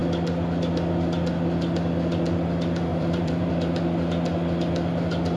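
Steady mechanical hum holding the same pitch throughout, with quick, irregular light ticking over it, several ticks a second.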